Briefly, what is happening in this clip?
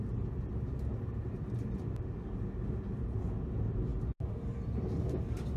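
Inside an E257 series limited express train running at speed: a steady low rumble of wheels on rail.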